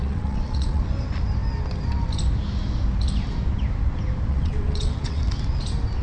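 Birds chirping, short high calls coming irregularly over a steady low rumbling noise.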